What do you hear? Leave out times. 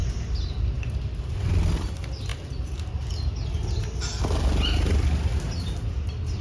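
Small aviary birds giving scattered short chirps, with brief wing flutters and a few light clicks, over a steady low rumble.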